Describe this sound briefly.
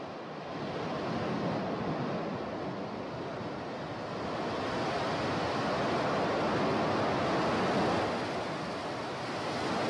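Starship SN5's single Raptor rocket engine firing through liftoff and climb.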